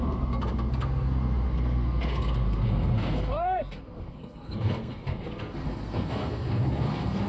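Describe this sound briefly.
A loaded BharatBenz dump truck's diesel engine running.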